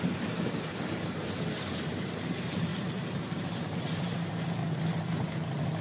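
Model T speedster's four-cylinder flathead engine running steadily, heard from the car's open seat.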